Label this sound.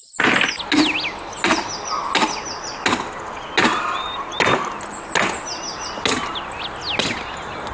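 meat chopping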